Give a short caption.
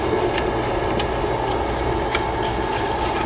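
Steady hum of the powered-on printer.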